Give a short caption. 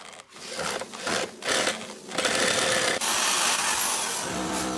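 Corded electric drill boring into the wooden roof ridge of a birdhouse. It runs in several short loud bursts.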